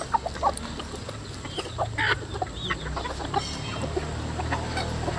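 A flock of hens and roosters clucking softly and intermittently while pecking at scattered feed, with small pecking clicks in between.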